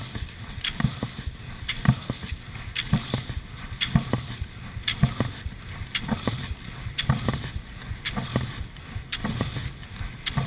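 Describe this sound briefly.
Classic cross-country skiing in set tracks.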